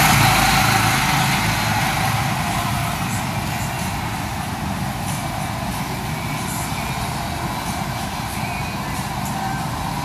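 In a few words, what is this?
go-kart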